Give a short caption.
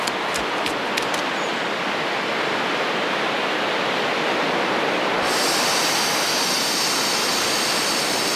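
Steady wash of sea surf and wind on a beach.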